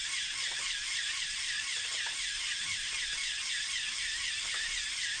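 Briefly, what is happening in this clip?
Small LEGO Power Functions electric motors whirring steadily as they drive the fountain's pneumatic pump and jet mechanism.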